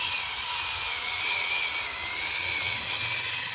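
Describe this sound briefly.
Electric motor and gear train of a homemade 1/10-scale RC crawler whining steadily as it crawls over rough ground, the pitch wavering with the throttle.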